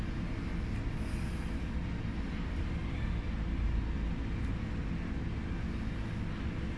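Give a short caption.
Steady low rumble with a constant low hum underneath, unchanging throughout, with a few faint ticks.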